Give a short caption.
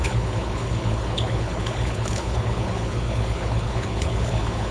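Smoked pork shoulder being pulled apart with plastic meat claws, with soft squishing and a few faint clicks, over a steady low hum.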